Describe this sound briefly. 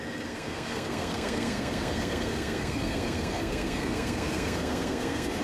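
Freight train rolling past at close range: the steady rumble and clatter of freight cars, with thin high squealing tones from the wheels.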